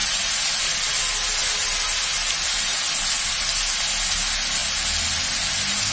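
Diced papaya and potato frying in oil in a metal pan, a steady sizzle.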